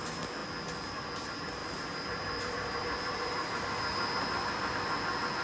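Shizuoka VHR-SD vertical milling machine running, its spindle drive giving a steady mechanical hum with a constant high whine, with a few light clicks in the first few seconds.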